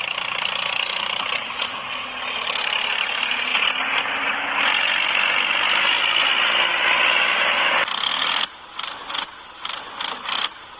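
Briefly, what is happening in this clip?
Small electric gear motor of a homemade toy tractor whirring steadily as it drives.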